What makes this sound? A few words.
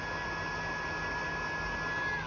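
electric motor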